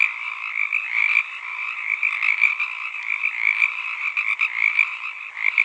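A dense, unbroken chorus of many frogs calling together, in a higher and a lower layer of pitch, with a fast shimmering pulse throughout.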